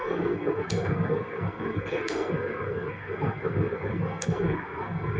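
Four sharp clicks spread a second or two apart from the in-line on/off switch on a table lamp's cord being pressed, over a faint steady room hum.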